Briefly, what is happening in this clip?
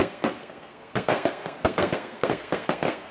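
Fireworks display: aerial shells bursting one after another with many bangs close together and dense crackling between them, the volleys picking up in waves.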